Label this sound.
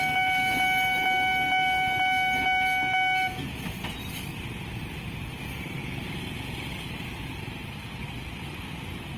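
level-crossing alarm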